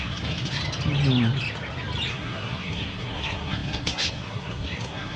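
Small birds chirping repeatedly in the background, with a brief low voice about a second in.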